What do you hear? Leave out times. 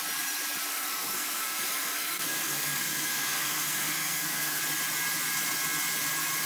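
Horizontal band sawmill cutting lengthwise through a squared log of red incense wood: a steady hiss of the blade in the wood with a thin high whine.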